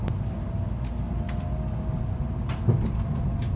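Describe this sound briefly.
Inside a Tokaido Shinkansen car picking up speed.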